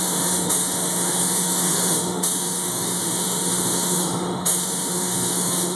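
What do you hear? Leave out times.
Air-fed paint spray gun hissing as paint is sprayed in long passes onto a car body.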